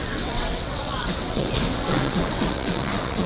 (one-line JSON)
{"title": "保安市場, 台南市 - in the market", "date": "2017-02-18 11:10:00", "description": "in the market", "latitude": "22.99", "longitude": "120.19", "altitude": "9", "timezone": "Asia/Taipei"}